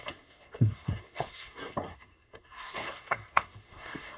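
Pages of a coloring book being turned and pressed flat by hand: paper rustling with several soft thumps in the first two seconds and a longer rustle about three seconds in.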